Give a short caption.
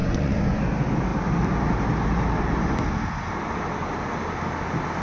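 Steady road and engine noise inside a moving car's cabin.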